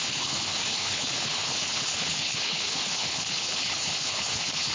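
Sel roti ring deep-frying in a wok of hot oil: a steady sizzle and bubbling with many fine crackles.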